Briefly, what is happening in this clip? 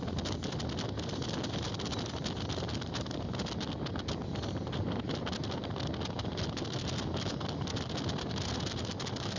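Freight train of tank cars rolling past, a steady rumble and rattle of steel wheels on rail, with wind buffeting the microphone.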